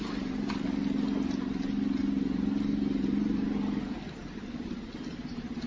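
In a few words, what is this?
engine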